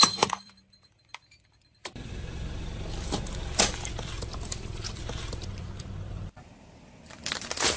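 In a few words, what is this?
car tyre crushing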